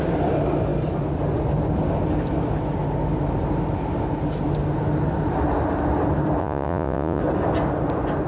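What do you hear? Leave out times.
MTR Kwun Tong Line Q-Train heard from inside a car while running: a steady rumble of wheels on track with a constant low hum.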